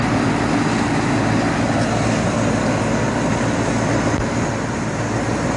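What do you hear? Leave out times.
Steady whirring hum of an outdoor air-conditioner condenser unit running, fan and compressor.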